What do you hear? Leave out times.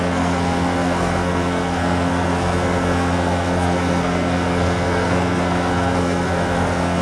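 Steady drone of construction-site machinery running, several fixed low tones held without change.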